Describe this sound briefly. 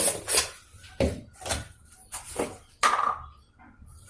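Spice containers and a measuring spoon being handled while mixing masala.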